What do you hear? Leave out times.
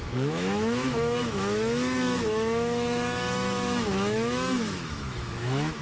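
Arctic Cat Catalyst 600 two-stroke snowmobile engine under way in powder, its pitch rising and falling again and again as the throttle is worked.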